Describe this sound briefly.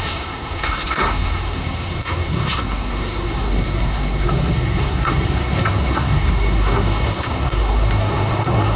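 Scattered sharp metallic clicks and taps as a homemade steel F-clamp is fitted and its screw handle turned, tightening its valve-head pad against a concrete block.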